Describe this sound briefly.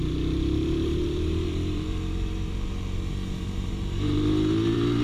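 Suzuki Raider FU150 (Satria F150) motorcycle's single-cylinder four-stroke engine heard from the rider's seat while riding, its pitch rising as it accelerates and falling as it eases off.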